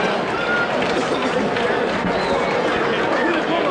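Boxing-arena crowd noise: many voices shouting and talking at once in a steady din, with no one voice standing out. A single short knock comes about two seconds in.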